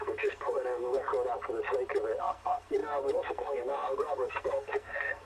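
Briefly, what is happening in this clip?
Speech only: a man talking on and on with short pauses, his voice thin and narrow in range as over a phone or internet call line.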